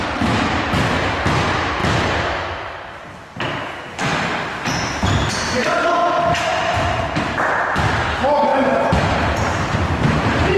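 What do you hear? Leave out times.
A basketball bouncing on a wooden gym floor among players' shouts, all echoing in a large hall.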